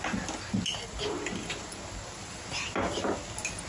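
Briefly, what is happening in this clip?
Kitchen utensils knocking against an iron wok as noodles are mixed.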